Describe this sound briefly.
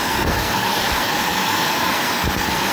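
Small cascading waterfall: a steady rush of water spilling over rocks into a pool.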